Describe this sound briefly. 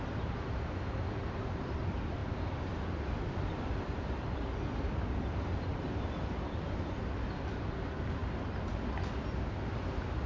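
Steady outdoor background noise: an even low rumble and hiss, with no distinct bursts.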